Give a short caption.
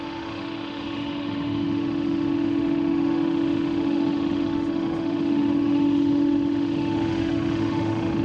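Boeing 777-200's twin turbofan engines running at taxi power.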